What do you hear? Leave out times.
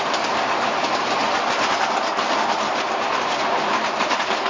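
Ride-on miniature railroad train rolling steadily along its track: the continuous rumble and clatter of small steel wheels on the rails.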